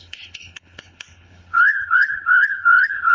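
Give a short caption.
A person whistling to caged birds: short rising "wheet" notes in quick runs of four to six, ending with two longer drawn-out whistles. A few short, high chirps come between the runs.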